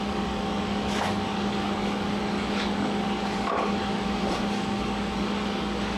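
Steady electrical hum in a small room, with a few light clicks and taps as small glass stones are picked up and handled on a wooden table; the loudest tap comes a little under three and a half seconds in.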